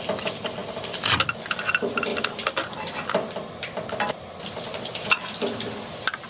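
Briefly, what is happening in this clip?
Steady frying sizzle from a toy cooktop, with many small clicks and taps of plastic toy vegetables and a plastic spatula knocking in the toy pan.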